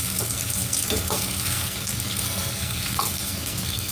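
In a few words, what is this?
frying egg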